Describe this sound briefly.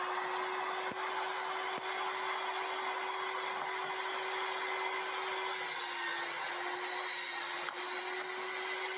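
Benchtop belt sander running steadily.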